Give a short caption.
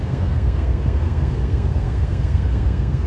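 Low, steady rumble of a sportfishing yacht's engines as it motors past through the channel, mixed with wind buffeting the microphone.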